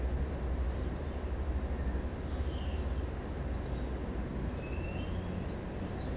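Steady hiss from a 432 MHz SSB transceiver's receiver, tuned to a moonbounce contact. The weak JT65 signal lies buried in the noise and no tone stands out. Under it is a low rumble, with a few faint, short high chirps.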